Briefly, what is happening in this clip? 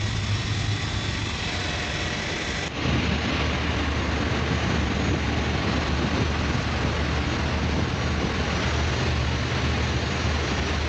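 Steady, loud drone of a cargo ship's engine room with its diesel engines running.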